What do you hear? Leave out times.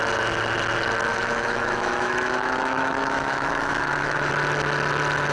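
Motorcycle engine running while riding, heard from a camera mounted on the bike.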